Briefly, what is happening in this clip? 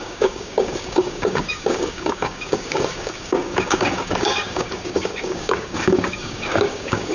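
Irregular plastic clicks, snaps and knocks as the glass element of an Audi Q7 exterior mirror is worked loose from its housing by hand and the plastic mirror parts are handled on a tool cart.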